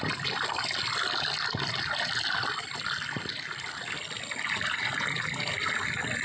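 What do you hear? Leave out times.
Water gushing out of a white plastic pipe into a shallow pool.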